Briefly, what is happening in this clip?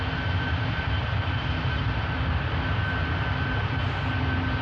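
Antonov An-124 cargo jet's turbofan engines running steadily at low power as the aircraft rolls slowly down the runway after landing: a constant rumble with a steady high whine over it.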